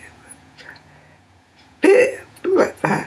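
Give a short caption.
A woman's voice.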